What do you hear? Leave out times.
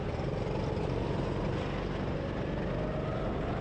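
Go-kart engine heard onboard at racing pace, its pitch climbing as the kart accelerates and dropping when it slows.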